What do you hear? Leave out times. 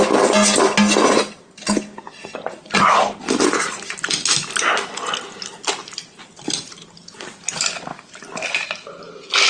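Eating spicy ramyeon: noodles slurped in three long pulls, with many short clicks of utensils against the dish in between.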